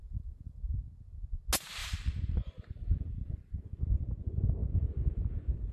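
A single shot from a suppressed bolt-action rifle about one and a half seconds in: one sharp crack with an echo trailing off for about a second.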